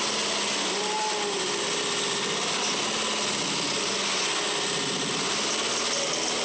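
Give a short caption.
Hyundai EF Sonata DOHC 16-valve gasoline engine running steadily, heard up close.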